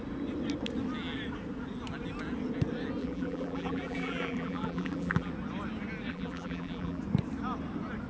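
Players shouting and calling to each other across a football pitch, with a steady low rumble underneath and a few sharp thuds.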